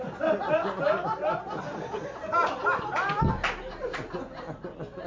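Comedy-club audience laughing, many voices chuckling and laughing together, with a couple of sharp clicks about three and a half seconds in.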